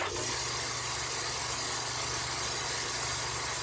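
Film projector starting and running steadily: a low hum under an even hiss.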